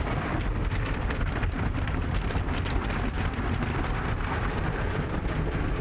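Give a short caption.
Belanger tunnel car wash heard from inside the car: water and soapy foam spraying and sheeting over the windshield, windows and body with the wash machinery running, a steady dense rush like heavy rain.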